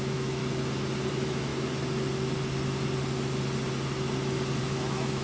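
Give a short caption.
Light helicopter's cabin noise in cruise flight: a steady, unchanging drone of engine and rotors with a strong low hum.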